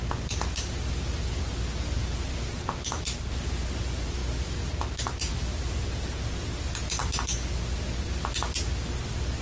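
Copper Lumintop FW21 X9L flashlight's switch clicking faintly in quick double clicks, about six pairs a second or two apart, each double click changing its blinking mode.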